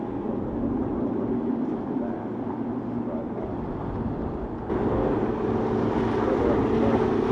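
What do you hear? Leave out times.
Outboard engines of center-console fishing boats running at speed, a steady drone over the hiss of wake and spray.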